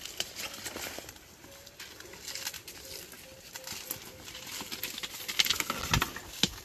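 Rustling leaves, crackling twigs and footsteps on dry ground as people move through scrub and handle branches, a run of short irregular cracks and scuffs that is loudest near the end. A faint pulsing tone sounds in the middle.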